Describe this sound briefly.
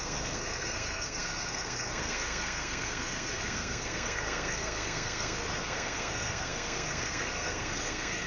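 Airbus H135 helicopter's turbine engines and main rotor running on the ground with a steady high whine.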